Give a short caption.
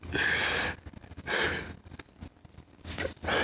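A man crying: about five shaky, breathy sobs and sniffs.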